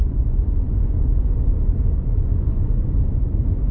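Steady low rumble of a lorry's diesel engine and road noise, heard inside the cab while driving at road speed.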